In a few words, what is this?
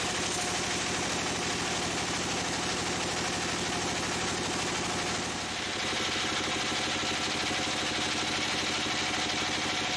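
sawmill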